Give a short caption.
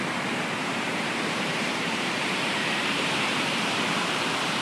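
Ocean surf breaking and washing up a sandy beach.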